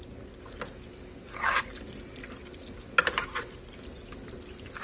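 Metal spoon stirring a wet mixture of ground beef, rice and picante sauce in a skillet: a few wet, squelching strokes, with a sharp clink of the spoon against the pan about three seconds in.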